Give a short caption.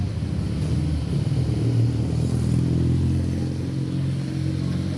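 An engine running close by.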